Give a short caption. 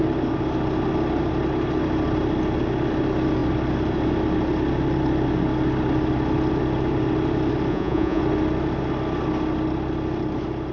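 Kubota M4062 tractor's 3.3-litre four-cylinder diesel running steadily under load while pulling a land roller over grass.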